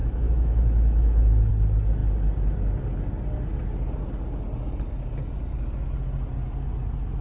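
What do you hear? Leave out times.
Steady low rumble of a semi-truck's diesel engine idling, heard inside the cab.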